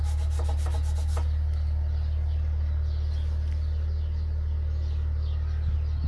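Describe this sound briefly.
A carbon motor brush being rubbed back and forth on 320-grit sandpaper, in several stretches of quick, even scratching strokes. The brush is being ground down narrower to fit its holder in a Mercedes auxiliary heater water pump motor. A steady low hum runs underneath, louder than the scratching.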